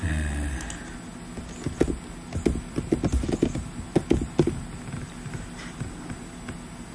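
Computer keyboard being typed on: a quick run of key clicks, followed by a few separate clicks.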